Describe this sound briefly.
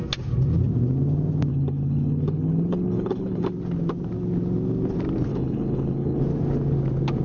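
Ford F-150's 4.6-litre V8 with an Airaid intake, heard from inside the cab while driving a dirt track.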